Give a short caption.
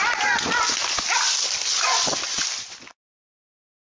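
Brush crashing and a body-worn camera jolting as its wearer runs through dense undergrowth, with a police dog barking in bursts.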